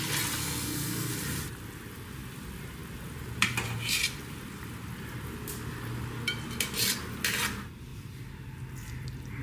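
Hot ghee sizzling for the first second and a half or so, then a wire skimmer scraping and clinking against a copper pot and a steel plate as fried onion, garlic, ginger and tomato are lifted out of the ghee and tipped onto the plate, with a few sharp clinks about four seconds in and a cluster of them in the later part.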